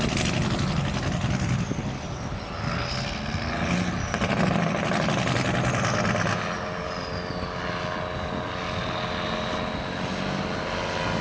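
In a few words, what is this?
semi truck engine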